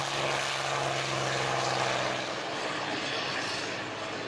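North American P-51D Mustang's Packard Merlin V12 engine and propeller at full power on the takeoff run and liftoff: a steady, loud drone whose even engine note fades a little after about two and a half seconds as the aircraft pulls away.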